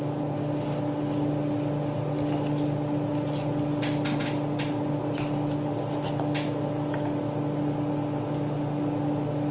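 Light clicks and taps of Labyrinth's cardboard maze tiles being shifted along the board and a plastic pawn being moved across it, a few separate clicks a second or so apart. A steady low hum runs underneath.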